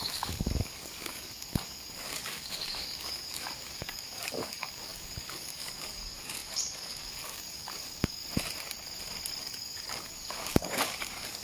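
Steady high-pitched insect chorus, with scattered footsteps on a wet paved path.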